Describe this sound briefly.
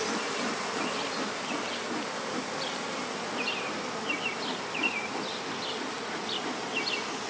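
Honeybee colony buzzing in a steady hum over the open hive.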